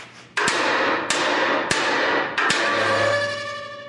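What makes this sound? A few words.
angle grinder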